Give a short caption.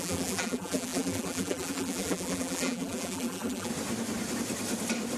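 Narrow-gauge steam locomotive 101 of the Selfkantbahn running with its train.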